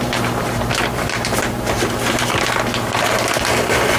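A frosted plastic zip-lock bag being pulled open and handled, crinkling with many sharp crackles and clicks.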